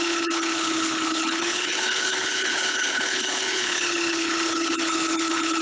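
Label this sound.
belt sander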